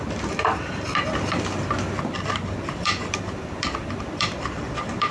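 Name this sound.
hand tools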